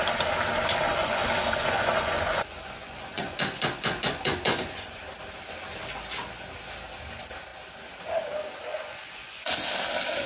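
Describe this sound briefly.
Insects chirping in short, repeated high trills, with intermittent clicks, knocks and a stretch of hissing noise from handling or work nearby over them.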